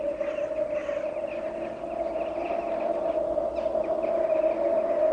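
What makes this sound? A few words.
drone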